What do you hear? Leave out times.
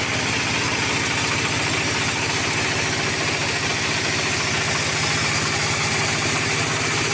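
Band sawmill running steadily while its blade rips a long sonokeling (Indian rosewood) beam lengthwise: a continuous loud machine drone.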